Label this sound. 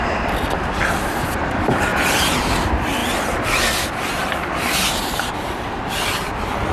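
fishing pole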